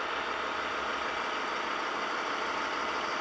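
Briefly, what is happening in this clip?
The sound decoder of an H0-scale V60 diesel shunting locomotive model playing a steady diesel engine sound through the model's small speaker.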